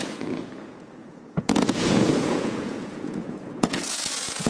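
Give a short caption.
A 174-shot compound firework cake firing.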